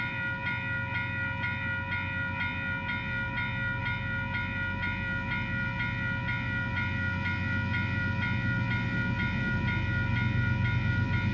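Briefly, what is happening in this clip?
Level crossing alarm bell ringing in rapid, even strokes while General Electric DXC-class diesel-electric locomotives rumble closer, the rumble growing steadily.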